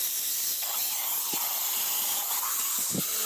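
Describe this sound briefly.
Compressed air from an air compressor blow gun hissing steadily and loudly as it is blasted into a person's mouth and face.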